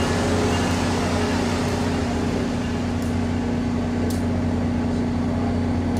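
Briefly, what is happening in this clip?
Amtrak Acela Express trainset running in along the platform with a loud, steady electric hum and whine from its power car.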